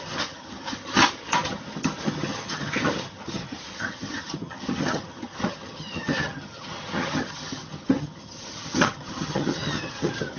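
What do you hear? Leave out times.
Several hungry kittens meowing repeatedly, pestering for food.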